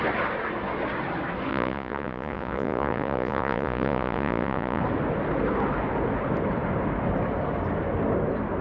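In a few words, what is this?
aircraft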